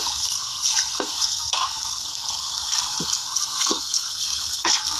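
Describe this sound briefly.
Hog plum pickle sizzling steadily in an aluminium pot.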